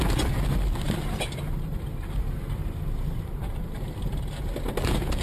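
Steady low rumble of road and engine noise inside a car's cabin at highway speed, with wind noise. It is louder for about the first second, as a truck passes close alongside.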